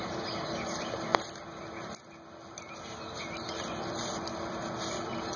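Shar Pei dog snuffling and nosing through dry dirt and twigs, a steady rustling noise. It drops off for about a second near the middle and is broken by a couple of sharp clicks.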